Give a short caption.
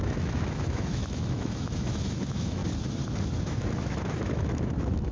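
Wind buffeting the microphone of a phone held at the window of a moving car, a loud steady rushing over the car's road noise.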